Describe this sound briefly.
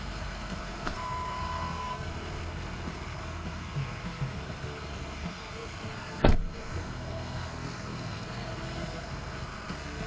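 Ford F-350 pickup's engine idling steadily, heard from inside the cab.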